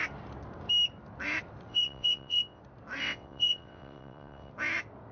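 Ducks quacking: four short raspy quacks spread out, mixed with six brief high-pitched whistles, three of them in quick succession about one and a half seconds in.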